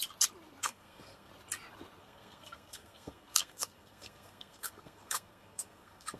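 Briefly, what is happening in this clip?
Close-up eating sounds from crispy fried chicken and rice eaten by hand: short, sharp chewing and lip-smacking clicks at irregular intervals.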